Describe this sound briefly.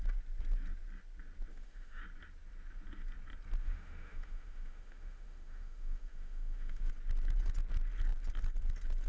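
Mountain bike ridden fast down a dry dirt trail: steady wind rumble on a helmet-mounted camera's microphone, with tyre noise on the dirt and many small rattles and knocks from the bike over bumps.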